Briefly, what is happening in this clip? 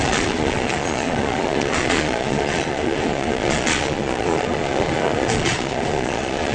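Suburban passenger train running along the line, heard from inside the car's vestibule: a steady rumble of wheels on track.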